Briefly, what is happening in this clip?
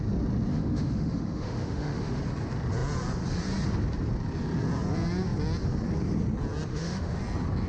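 Several dirt bikes riding in a group, engines running, with short revs rising and falling.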